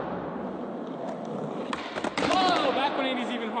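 Skateboard wheels rolling on a concrete floor, a steady rumble, then a couple of sharp clacks from the board about two seconds in.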